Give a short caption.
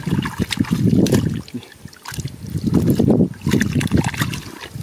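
Hands splashing and scooping through shallow muddy water, with water trickling along the channel.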